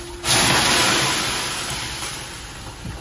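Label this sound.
sauna stones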